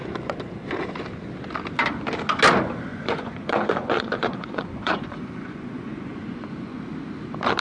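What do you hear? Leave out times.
Plastic tackle box and lures being handled: irregular clicks and rattles.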